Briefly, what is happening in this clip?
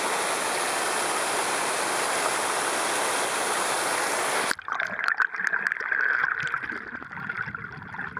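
Water heard by a submerged camera.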